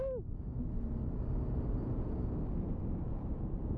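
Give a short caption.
Wind and wet-road noise of a Yamaha Aerox V2 scooter riding along a rain-soaked road, with the scooter's single-cylinder engine running steadily under the rush.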